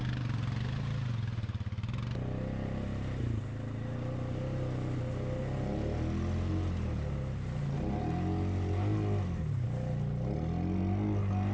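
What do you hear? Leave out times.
Honda Rubicon 500 ATV engine revving up and down again and again.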